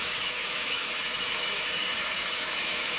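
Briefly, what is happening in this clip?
Standing steam locomotive 34052 Lord Dowding, a rebuilt Bulleid light Pacific, hissing steadily as it lets off steam.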